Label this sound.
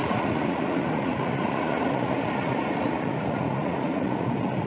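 steam train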